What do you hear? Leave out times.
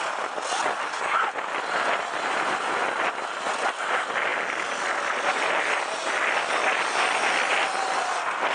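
Sur-Ron Light Bee electric dirt bike with a KO Moto Factory Spec motor and controller being ridden: a motor whine that rises and falls in pitch with the throttle, over a steady rushing noise.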